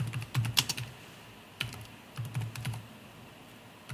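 Computer keyboard keys clicking faintly as a terminal command is typed, in short runs of keystrokes with pauses between them.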